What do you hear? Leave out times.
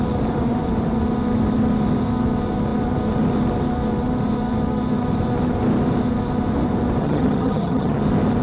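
Blade 350 QX quadcopter's motors and propellers humming steadily in flight, heard through the SJ4000 camera mounted on it, with several tones stacked above the main hum over a rough low rumble.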